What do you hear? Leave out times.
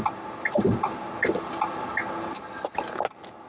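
Sounds inside a stopped car in a thunderstorm.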